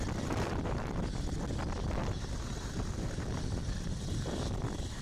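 Loud, steady rushing noise of wind buffeting the microphone, mixed with a helicopter's engine and rotor running on a ship's helideck.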